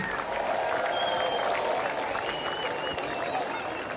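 Audience applauding, slowly tapering off, with faint voices in the crowd. The end of the host's drawn-out announcement falls away at the very start.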